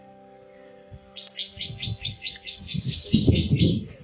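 A bird calling a fast, even series of short identical chirps, about five a second, starting about one and a half seconds in. Under it are low rustling and knocking sounds, loudest near the end.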